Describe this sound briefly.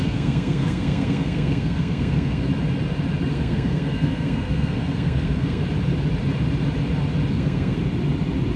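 Steady cabin noise of a jet airliner in flight: a constant low rumble and rush of the engines and airflow heard from inside the passenger cabin.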